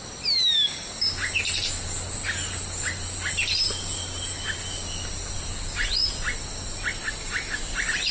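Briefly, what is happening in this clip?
Wire-tailed manakin calling.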